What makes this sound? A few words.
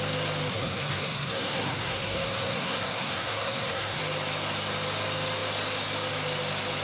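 tractor engine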